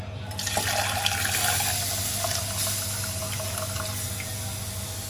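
Beaten egg poured from a bowl into a saucepan of hot water, splashing in from about half a second in and running on steadily, over a steady low hum.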